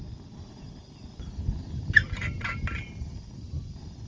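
Strong wind buffeting the microphone as a steady low rumble, with a quick cluster of sharp clicks and small clinks about two seconds in.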